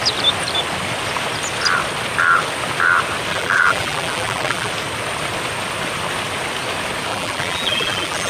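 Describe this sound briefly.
Outdoor nature ambience.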